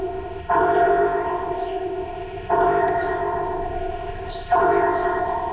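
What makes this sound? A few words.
bell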